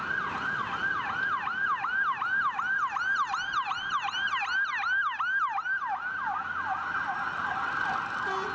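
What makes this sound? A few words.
police siren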